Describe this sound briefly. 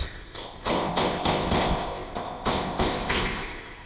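Hammering: a few scattered knocks.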